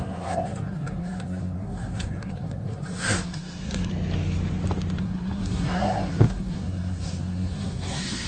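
An engine running steadily with a low, even hum. Two knocks stand out, one about three seconds in and a sharper one about six and a half seconds in.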